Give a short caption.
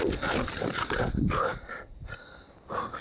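A skier moving through deep powder snow.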